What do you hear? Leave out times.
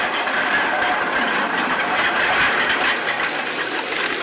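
Tractor driving a front-mounted Güttler Matador 610 roller over maize stubble while cultivating and sowing at the rear: a steady noisy hiss of the roller rings and implements working the soil, with the tractor's engine.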